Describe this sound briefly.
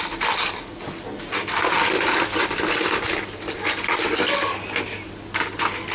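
Lego bricks rattling and clattering in a toy box as a small child rummages through them by hand, in irregular bursts.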